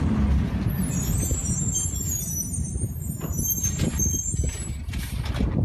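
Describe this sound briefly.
Automated side-loader garbage truck pulling away: its diesel engine revs up with a rising pitch as the truck accelerates.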